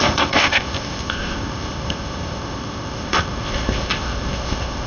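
A few light clicks and taps from small hobby tools and card being handled on a cutting mat: a quick cluster in the first second, then single clicks about three and four seconds in.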